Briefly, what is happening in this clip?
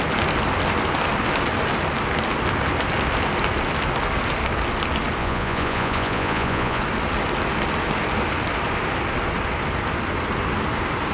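Steady rain falling, an even hiss with individual drops ticking through it.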